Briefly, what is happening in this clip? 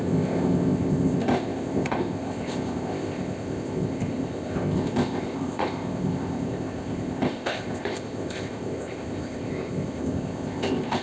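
Express train passenger coaches rolling past close by: a steady heavy rumble of wheels on rail, broken by frequent irregular clicks as the wheels cross rail joints.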